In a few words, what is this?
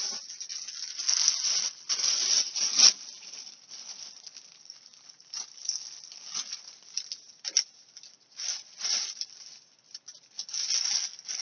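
bag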